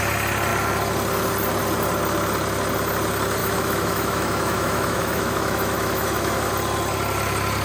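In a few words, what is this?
tractor engine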